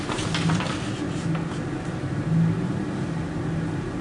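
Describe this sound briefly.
Paper handling.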